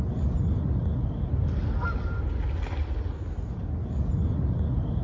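Honking bird calls repeated over a low steady rumble.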